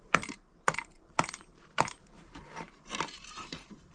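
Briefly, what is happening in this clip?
Hammer striking nails into wooden door planks.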